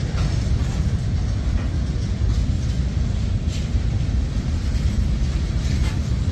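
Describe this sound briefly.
Freight cars of a mixed freight train rolling past, a steady low rumble of steel wheels on rail.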